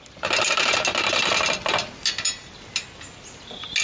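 Steel chain of a swing-arm campfire grill rattling as the grill is lowered: a quick run of metal clinks lasting about a second and a half, then a few single clinks.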